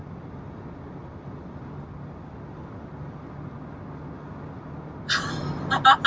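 Steady road and engine noise inside a car's cabin while driving at highway speed. A louder, higher sound starts suddenly near the end.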